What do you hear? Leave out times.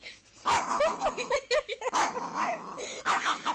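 Angry dog under bedsheets barking and growling in several loud bursts, with some wavering, higher-pitched snarling between them.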